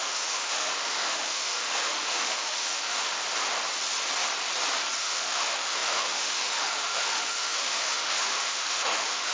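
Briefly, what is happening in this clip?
TEPO-AUTO TP-1201 tunnel car wash running: water jets spraying and a rotating nylon brush scrubbing a car, a steady hissing rush. A thin high whine comes and goes over it several times.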